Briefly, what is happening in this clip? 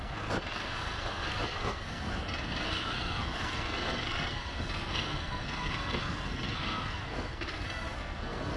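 Motorcycle riding along a sandy dirt track, recorded on a helmet-mounted camera: the engine runs under heavy wind rumble on the microphone.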